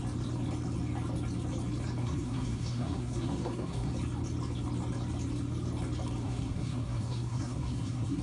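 Aquarium filter running: a low steady hum with water trickling and bubbling at the surface.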